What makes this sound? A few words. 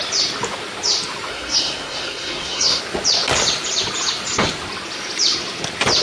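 birds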